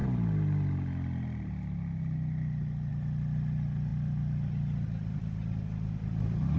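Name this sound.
car engine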